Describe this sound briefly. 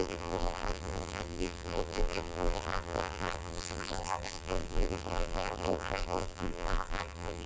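A person chewing mouthfuls of Chapagetti black-bean instant noodles, close-miked: a continuous run of wet, sticky clicking mouth sounds.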